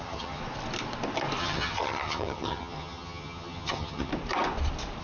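Irregular sharp plastic clicks and knocks as a pickup's headlight assembly is worked loose and pulled from the front end by hand.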